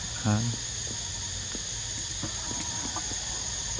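Steady high-pitched insect chorus. A short voiced call, the loudest sound, comes about half a second in.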